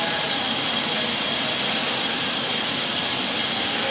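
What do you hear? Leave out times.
Steady hiss of a robotic spray-paint booth, with air flowing and paint atomisers spraying a car body shell. A faint constant high tone runs under it.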